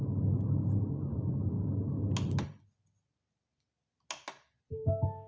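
Subwoofer of a Cydon C-300 3.1 active speaker system, its TDA7379 amplifier freshly repaired, putting out a loud, steady low rumble that cuts off suddenly about two and a half seconds in. A few sharp clicks follow, then a short low thump with a brief rising beep near the end.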